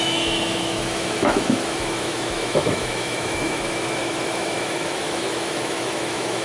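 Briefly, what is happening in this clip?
Table saw starting up, with a shop vac running alongside it on an auto switch.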